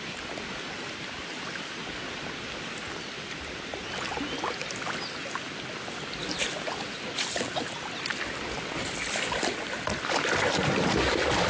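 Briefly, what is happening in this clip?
Light rain pattering on the lake surface.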